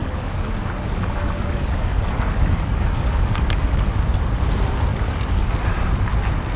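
Steady low rumble of riding a bicycle through city traffic: wind buffeting the camera microphone, mixed with the noise of cars driving close by.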